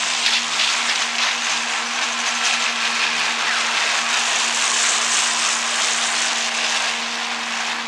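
A steady motor drone with a hiss over it, even throughout.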